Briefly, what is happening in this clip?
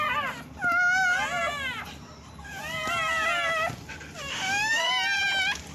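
Newborn Siberian husky puppies crying.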